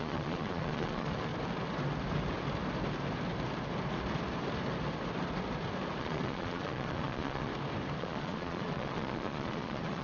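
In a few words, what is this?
rain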